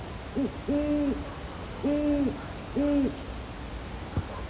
Soundscapes > Nature
Great horn owls and barn owl and Ruru, clear owls 08/15/2022
Great horn owls and barn owl and Ruru, clear owls